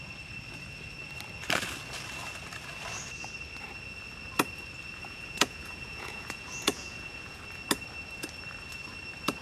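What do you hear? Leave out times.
Cleaver blade chopping raw chicken feet against a tree branch.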